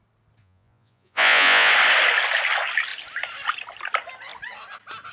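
A tub of water dumped over a person: a sudden loud splash about one and a half seconds in, then pouring and splattering that slowly dies away over about three seconds.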